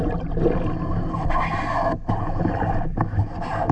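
Muffled underwater noise picked up through a camera housing: water rushing and moving around the gear during the struggle with a speared mahi mahi, over a steady low hum. The rushing swells in the middle and drops out briefly twice.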